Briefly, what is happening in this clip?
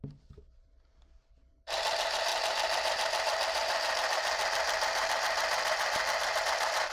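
Battery-powered handheld mini sewing machine stitching a pants hem.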